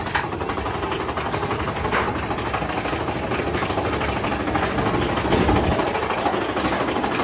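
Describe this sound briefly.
Big Thunder Mountain Railroad mine-train coaster rattling along its track with a fast, steady clatter.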